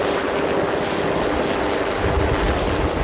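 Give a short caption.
MQ-8B Fire Scout unmanned helicopter flying overhead: a steady turbine whine over rotor noise.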